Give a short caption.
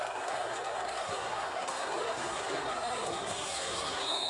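The steady din of a big indoor volleyball hall with matches going on: many voices, and balls being hit and bouncing on the hard court.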